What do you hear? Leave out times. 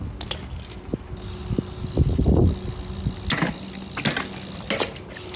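BMX bike on concrete: tyres rolling.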